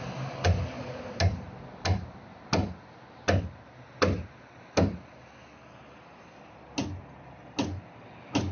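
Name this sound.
hammer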